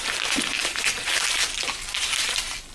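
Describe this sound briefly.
A sheet of paper being crumpled in a fist.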